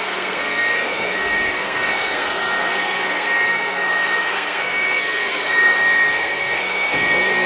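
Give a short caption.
Polymak 400 W electric hand blower running.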